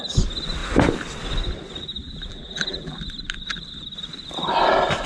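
Crickets chirping in a steady, high, pulsing trill, over close handling noises: a sharp knock about half a second in and a burst of rustling near the end.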